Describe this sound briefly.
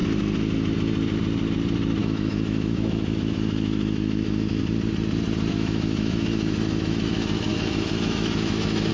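2003 Kawasaki ZX-6R's inline-four engine running steadily at idle through an aftermarket exhaust.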